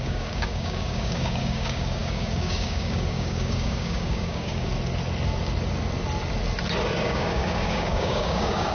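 Ribeye steaks sizzling as they sear on the grate over hot charcoal, a steady hiss with a few faint crackles and one sharper crack about six and a half seconds in.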